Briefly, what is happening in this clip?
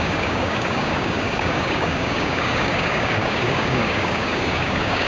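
Steady rush of a river's flowing current.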